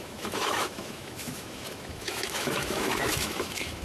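Rustling and crinkling of plastic wrap and cardboard as a plastic-wrapped electric skillet is lifted out of its box: a brief rustle under a second in, then a longer spell of rustling in the second half.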